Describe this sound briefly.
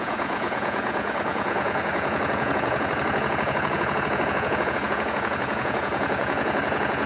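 Lego butterfly-valve vacuum engine run on a vacuum cleaner's suction, spinning at high speed with a steady rush of air and a fast mechanical whirr.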